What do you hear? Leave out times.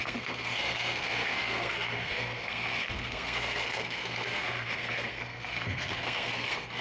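The plastic shrink-wrap and bottles of a 24-pack of bottled water crinkle and crackle continuously with many small clicks as the pack is handled and lifted.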